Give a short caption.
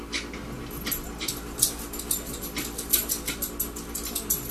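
Small pet parrot chirping while held and stroked in a hand.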